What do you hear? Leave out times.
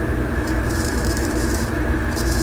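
Straight razor scraping through lathered beard stubble in short strokes, a crackly rasp repeated irregularly in little runs, over a steady low hum. This is the first rough pass through the beard.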